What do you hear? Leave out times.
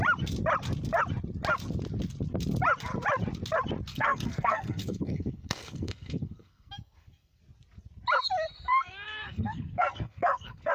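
German Shepherd barking rapidly and continuously, the aggressive barking of a dog being worked up in protection training.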